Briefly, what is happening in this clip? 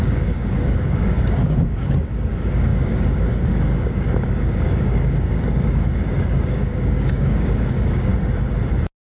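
Steady low rumble of a car and road traffic heard from inside a car, with faint muffled voices now and then.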